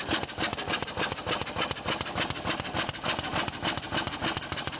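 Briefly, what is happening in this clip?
Moffat Virtue V3 2¼ HP single-cylinder stationary engine running steadily, a rapid, even stream of exhaust beats with no let-up.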